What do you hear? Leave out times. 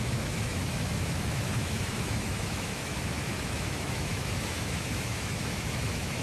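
Flood water rushing and churning through a river barrage's open spillway gates: a loud, steady roar of turbulent water, heavy in the lows.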